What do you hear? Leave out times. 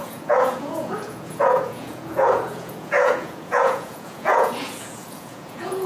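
A small dog barking.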